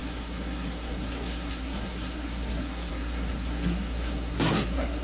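Steady low hum, with one short, sharp knock about four and a half seconds in.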